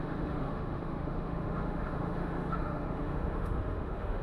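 Motorcycle engine running steadily while riding at low speed, with wind and road rumble over it.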